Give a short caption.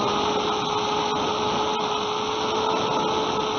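Bixler 2's brushless electric motor and pusher propeller whining steadily over wind rush, heard from the camera mounted on the plane.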